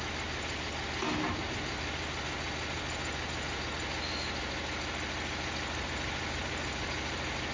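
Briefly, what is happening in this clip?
Autocar ACX garbage truck pulling up and working its Heil automated side-loader arm. The engine drones heavily as the arm runs, with a series of bangs and clunks as the wheeled cart is gripped, lifted and tipped into the hopper.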